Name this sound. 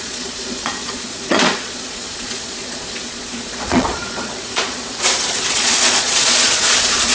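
cooking pot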